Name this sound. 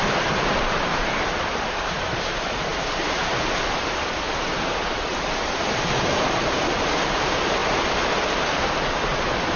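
ocean waves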